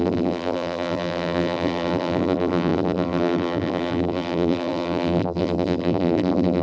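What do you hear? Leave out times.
Airbus A330's jet engines running at low taxi thrust: a steady whine and rush with a low hum held on one note, no spool-up.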